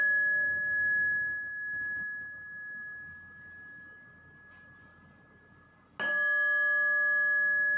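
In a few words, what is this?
bell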